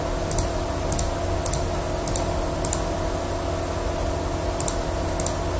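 Computer mouse clicking: about eight single clicks at uneven intervals, heard over a faint steady hum, as points of a running-stitch path are placed one by one.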